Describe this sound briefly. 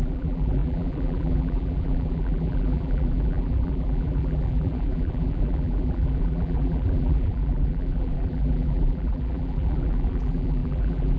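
Steady low road rumble and tyre noise of a car cruising at highway speed, heard from inside the cabin.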